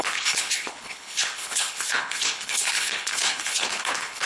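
A tarot deck being shuffled by hand: a quick, irregular run of sharp card snaps and flicks.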